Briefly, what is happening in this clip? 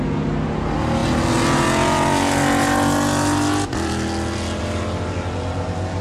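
Car engine accelerating hard through the gears, its pitch climbing and dropping back at each shift, over and over.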